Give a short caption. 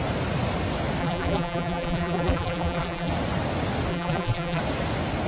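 Floodwater pouring over a dam spillway and through rocky rapids: a steady, unbroken rush of water.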